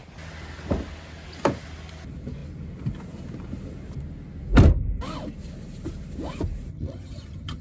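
Someone getting into a car: a few sharp clicks and knocks, then one loud thump about four and a half seconds in, typical of the car door shutting, with the seatbelt being pulled across and smaller knocks after it.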